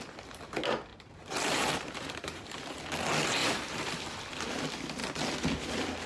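Paper and plastic packaging crumpling and rustling as white packing paper is pulled out of a cardboard box and a bagged plant is lifted out. A single sharp click about half a second in is the loudest sound.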